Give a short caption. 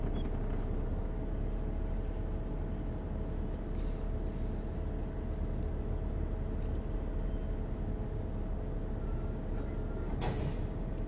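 Steady hum and low rumble of a running vehicle engine, with a few faint clicks.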